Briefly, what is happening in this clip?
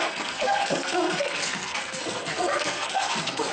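A litter of Havanese puppies yipping and whining in short, frequent cries as they scramble and jump, with their claws clicking on a hardwood floor.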